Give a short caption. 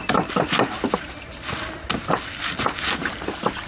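Cleaver chopping a bunch of green onions on a thick wooden chopping block.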